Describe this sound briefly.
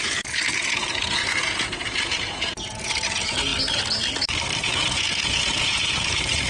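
Toy cement mixer truck pushed by hand along rough concrete, its plastic wheels giving a gritty rolling rattle.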